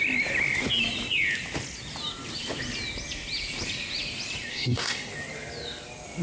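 Small birds chirping and calling over and over in short sweeping notes, with the scuff and thump of footsteps and camera handling; the loudest thump comes about four and a half seconds in.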